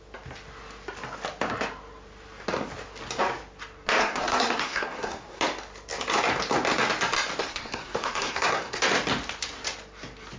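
Plastic meat packaging being cut open with a knife and peeled back, the plastic crackling and rustling in a dense run of rapid clicks from about four seconds in. Before that there are a few light knocks of things being moved on a table.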